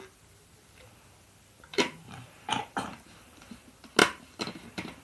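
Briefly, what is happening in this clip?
Plastic flip-top water bottle being handled as its straw tube is refitted and the lid closed: a scattering of short plastic clicks and knocks.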